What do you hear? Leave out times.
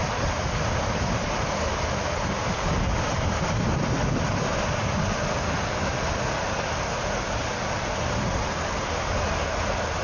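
Steady rushing noise of heavy construction machinery running, a boom concrete pump truck among it.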